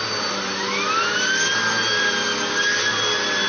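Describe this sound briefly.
Bagless upright vacuum cleaner running, its motor whine rising and falling in pitch again and again.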